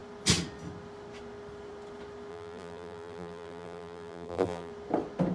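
Objects being handled on a workbench: one sharp knock about half a second in, and three smaller knocks near the end. A steady hum runs underneath.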